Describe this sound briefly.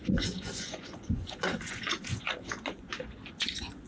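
Close-miked eating with the hands: crunching and wet chewing of crispy fried strands, rice and curry, with lip smacks and mouth clicks and the fingers picking food from a wooden board.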